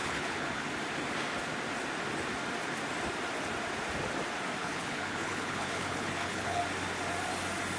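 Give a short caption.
Car wash tunnel equipment running: foam wash brushes spinning against cars and water spraying, a steady rushing noise.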